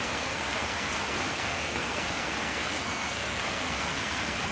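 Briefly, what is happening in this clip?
Steady, even hiss with no distinct crunches or other events standing out.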